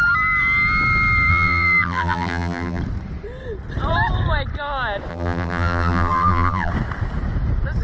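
Two riders screaming as a Slingshot reverse-bungee ride launches them skyward, over loud wind rushing across the microphone. A long held scream fills the first two seconds, short whooping yells follow at about four to five seconds, and another held scream comes around seven seconds.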